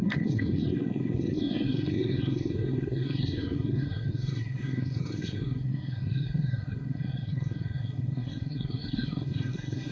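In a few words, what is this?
bird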